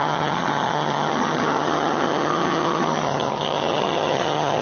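Homemade mini airboat's MZ-34 paramotor engine and pusher propeller running. The pitch climbs, drops about three seconds in, then rises again.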